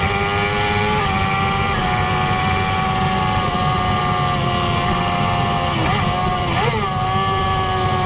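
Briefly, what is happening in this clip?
BMW S1000RR inline-four engine running hard on track.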